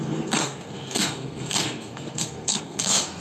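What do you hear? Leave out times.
Plastic packaging being cut and torn open: woven plastic sacking and tape crinkling and ripping as a parcel is unwrapped, in irregular sharp crackles and rips.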